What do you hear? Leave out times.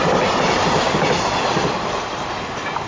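Container freight train hauled by a JR Freight EF510 electric locomotive passing.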